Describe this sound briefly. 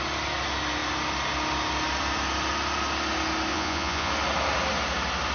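Terex/Yanmar TC125 crawler excavator running and tracking across concrete: a steady diesel engine hum with a constant high whine over it, and a few short knocks and clanks along the way.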